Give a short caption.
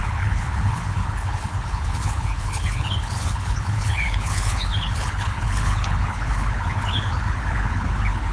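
Small birds chirping, many short high calls scattered throughout, over a steady low outdoor rumble.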